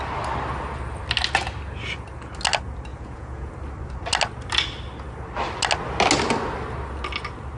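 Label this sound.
spark plug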